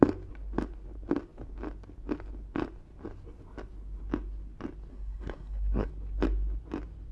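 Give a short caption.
Close-miked chewing of White Turkestan edible chalk.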